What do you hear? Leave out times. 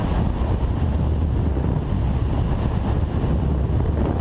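Steady wind rush and road noise of a Kawasaki ZZR 1400 sport motorcycle ridden at speed, the wind heavy and buffeting on the microphone.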